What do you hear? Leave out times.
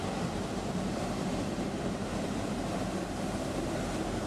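Elgin Whirlwind MV vacuum street sweeper working: the steady loud noise of its John Deere four-cylinder auxiliary diesel and vacuum fan running, with brooms scrubbing the pavement.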